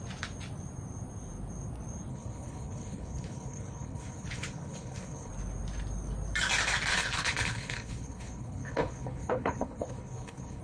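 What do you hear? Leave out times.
Aerosol spray paint can sprayed in three short hissing bursts.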